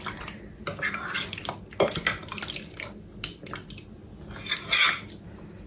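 A spoon stirring chicken pieces through a thick yogurt marinade in a glass bowl: faint wet stirring with scattered light clicks of the spoon against the glass, the loudest about four and a half seconds in.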